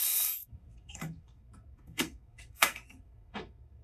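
A steady hiss that cuts off abruptly about half a second in. It is followed by a run of scattered light clicks and knocks, about six in under three seconds, as parts and tools are handled on a dirt bike being taken apart.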